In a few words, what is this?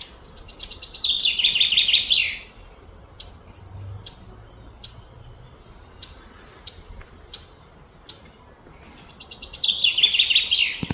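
animal calls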